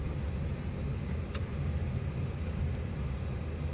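Steady low rumble of an airliner cockpit's background noise, with a single sharp click about one and a half seconds in.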